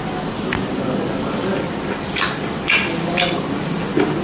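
Close-up mouth sounds of a man chewing a bite of grilled chicken kebab: about five short, sharp wet clicks and smacks spread over a few seconds, with a faint steady high-pitched tone underneath.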